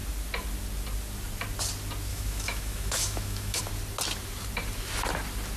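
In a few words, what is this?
clock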